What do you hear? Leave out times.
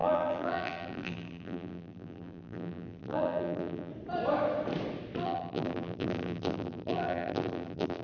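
Drill commands called out in a drawn-out, held voice in a gym, with the thumps of a color guard's boots and steps striking the wooden floor in unison as they turn and march.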